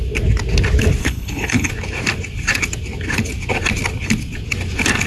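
Light, irregular metallic clicks from a socket wrench as a 15 mm seat-mounting bolt is unscrewed by hand.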